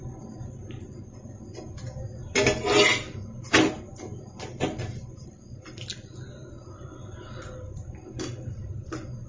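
Flat steel spatula scraping and tapping against an iron tawa as a paratha is turned and pressed while it dry-roasts: scattered sharp scrapes and clicks, the loudest about two and a half to three and a half seconds in, over a steady low hum.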